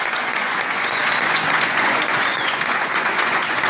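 Audience applauding: many people clapping together at a steady pace.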